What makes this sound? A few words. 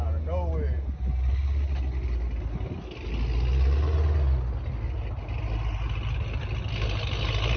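SUV engine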